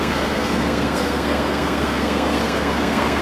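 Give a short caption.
Steady low drone of a small coastal oil tanker's diesel engine running, under a constant rushing hiss.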